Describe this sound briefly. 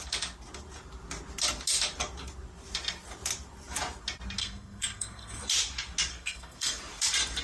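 Irregular light clicks and clinks of bicycle headset parts, the top bearing, expansion ring, bearing cover and stack of headset spacers, being slid down a fork steerer and seated by hand.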